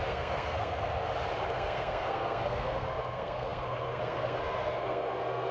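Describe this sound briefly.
The ATR 72-600 turboprop's two Pratt & Whitney PW127 engines and six-bladed propellers running as the airliner rolls along the runway after touchdown, with a steady low propeller drone under the engine noise.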